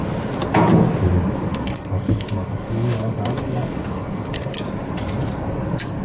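Brass .38 S&W cartridges clicking one by one into the cylinder chambers of an Enfield No.2 break-top revolver, a string of separate sharp metallic clicks, followed near the end by the hinged frame being swung shut.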